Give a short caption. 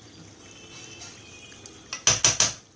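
Pans and a spatula at the stove.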